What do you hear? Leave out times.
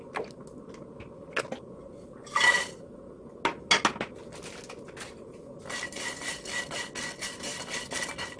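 Broken pieces of dry instant ramen noodles being stirred and pushed around a nonstick frying pan with a wooden spatula.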